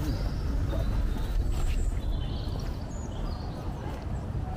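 Outdoor ambience: footsteps of someone walking, with a few faint chirps from small birds over a steady low rumble.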